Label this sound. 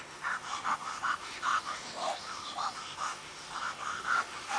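dog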